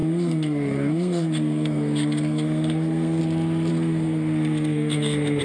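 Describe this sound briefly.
Snowmobile engine running under way.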